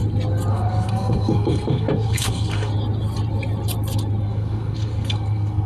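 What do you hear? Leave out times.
Steady low hum of an idling pickup truck heard inside the cab, with small clicks of a plastic fork and food container and chewing.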